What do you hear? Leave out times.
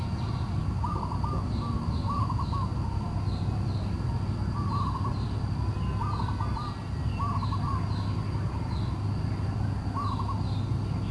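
Birds calling.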